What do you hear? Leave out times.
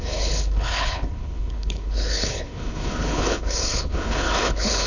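Person eating cheese-topped spicy ramen close to the microphone: about a dozen short, airy noodle slurps and sharp intakes of breath at irregular intervals, with chewing and a few soft mouth clicks between them. A steady low hum runs underneath.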